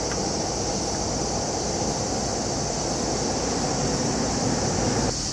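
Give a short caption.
Steady, high-pitched drone of a summer insect chorus.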